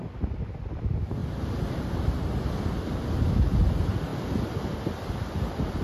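Waterfall and river rapids rushing steadily, with wind buffeting the microphone in low rumbles. About half a second in, the rush of water grows fuller and brighter.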